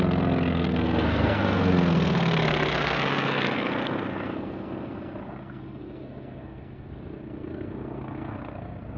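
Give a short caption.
North American T-28B Trojan's Wright R-1820 nine-cylinder radial engine and propeller flying aerobatics.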